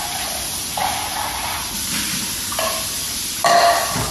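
Kitchen faucet running steadily into a sink while an empty salmon can is rinsed out. About three and a half seconds in, a single sharp metallic clank with a short ring as the emptied can is set down.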